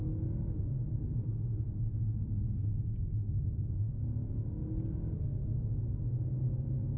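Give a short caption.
A car driving, heard from inside the cabin: a steady low engine and road rumble, with the engine note rising and falling with the throttle.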